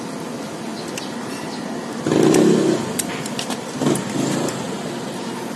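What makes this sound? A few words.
car door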